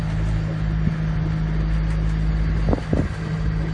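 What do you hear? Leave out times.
Sailing yacht's inboard engine running at steady revs, a constant low hum.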